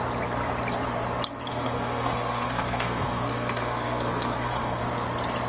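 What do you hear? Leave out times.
Aquarium filter water trickling and splashing steadily into the tank, with a low steady hum underneath.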